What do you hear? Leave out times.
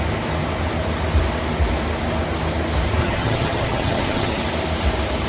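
Mazak Integrex 35 multi-tasking lathe machining a spinning blue plastic round bar.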